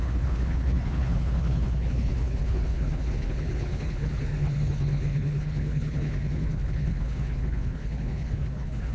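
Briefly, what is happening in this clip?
A car engine idling steadily, a low even rumble.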